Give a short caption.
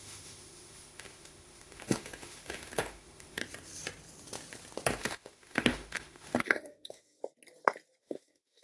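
Dried, moulded baking soda block squeezed and crushed by hand, crumbling with many dry, sharp crunches and crackles.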